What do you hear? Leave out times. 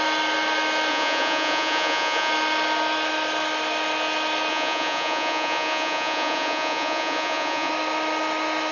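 A few light clicks.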